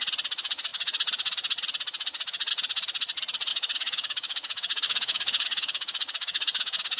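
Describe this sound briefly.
A flock of sparrows chirping and chattering in a dense, overlapping chorus that never lets up. This is sparrow flock-calling, the sound used to draw other sparrows in.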